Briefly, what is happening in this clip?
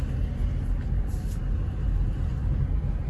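Steady low rumble of a car driving on a paved road, heard from inside the cabin.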